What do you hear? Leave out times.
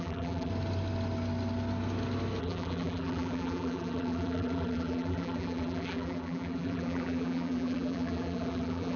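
Excavator's diesel engine running steadily, with a constant low hum and fainter tones that waver slightly as the machine works, heard from inside the operator's cab.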